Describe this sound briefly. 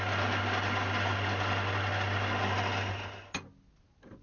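Warco milling machine's spindle motor running with a clearance drill in the chuck, drilling a hole in a metal block.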